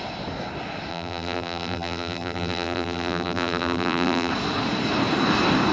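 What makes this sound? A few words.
jet engine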